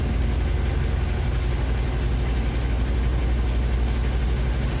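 Steady low machine hum, even and unchanging, with a faint hiss over it.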